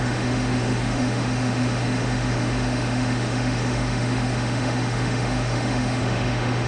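Steady electrical mains hum with a constant background hiss.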